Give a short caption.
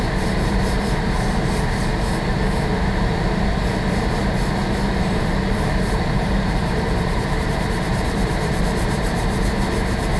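Steady hum of running ventilation.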